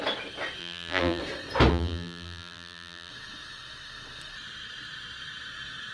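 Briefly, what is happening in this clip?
Homemade diesel burner stove running flat out with a steady hissing rush.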